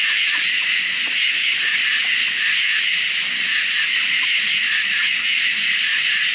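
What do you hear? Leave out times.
Steady chorus of night insects, a dense high pulsing trill that never lets up, with a few faint clicks from raccoons feeding at a wooden table.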